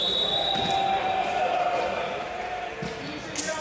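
Volleyball players' voices echoing in a large indoor sports hall, with a ball bouncing on the wooden court and a few sharp knocks near the end. A thin high steady tone fades out about half a second in.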